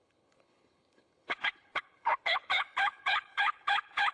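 Hen turkey yelps on a hand-cupped mouth call: a loud run of about a dozen sharp yelps at roughly three to four a second, starting about a second in.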